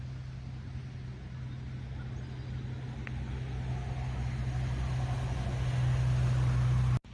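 A road vehicle approaching: a low engine hum with tyre noise that grows steadily louder, then cuts off abruptly near the end.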